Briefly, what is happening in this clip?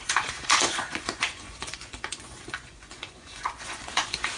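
Scattered light clicks and taps of small plastic toys and packaging being handled, a few of them sharper than the rest.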